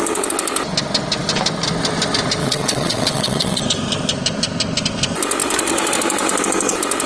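Gas backpack leaf blower's small engine running steadily with a rapid, even pulsing.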